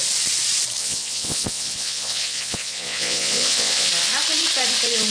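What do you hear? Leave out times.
Blue marlin steaks frying in hot oil in an aluminium wok.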